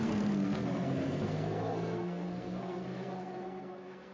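Porsche 962 Group C race car's turbocharged flat-six engine running at low, steady revs as the car pulls away, fading as it moves off.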